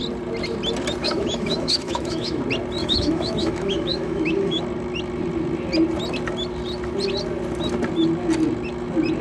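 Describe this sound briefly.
Newly hatched guinea fowl keets peeping: a constant stream of many short, high chirps over a steady low hum.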